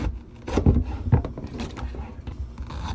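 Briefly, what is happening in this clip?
A spoon scraping and knocking against kitchenware while small potatoes are spooned into a pot of hot water.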